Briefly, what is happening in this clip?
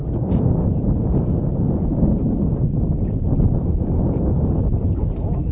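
Wind buffeting the microphone of a camera on an open boat.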